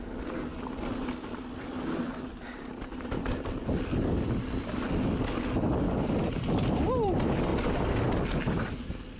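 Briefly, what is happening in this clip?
Canyon Spectral mountain bike ridden fast down a packed-dirt trail: tyre noise on dirt and wind on the microphone, swelling and easing with speed, with a steady low hum.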